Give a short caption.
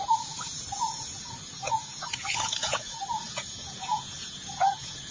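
Forest ambience.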